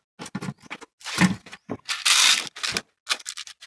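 Intermittent rustling, tapping and clattering from parts being handled. About two seconds in comes a louder noisy rasp lasting about half a second.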